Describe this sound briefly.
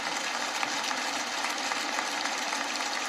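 Steady, sustained audience applause, a dense even crackle of many hands clapping with no break.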